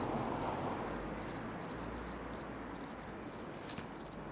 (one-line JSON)
{"title": "köln, genter str. - grille / cricket", "date": "2010-06-29 23:25:00", "description": "lonely cricket in ivy bush. warm summer night.", "latitude": "50.94", "longitude": "6.94", "altitude": "54", "timezone": "Europe/Berlin"}